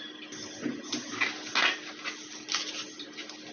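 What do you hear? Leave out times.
Kitchen knife chopping a bunch of young cassava leaves on a plastic cutting board.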